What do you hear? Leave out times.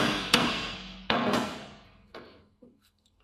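Hammer blows on the steel steering knuckle of a Peugeot Partner, driving the front strut down into the knuckle clamp until it is fully seated.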